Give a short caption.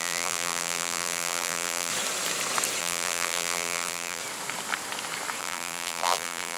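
Small gas-canister camping stove hissing under a pot of boiling water.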